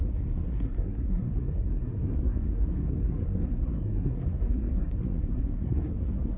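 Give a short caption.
Steady low rumble of engine and airflow noise heard inside the cabin of an Airbus A320neo descending on final approach.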